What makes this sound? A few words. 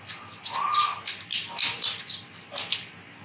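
keyboard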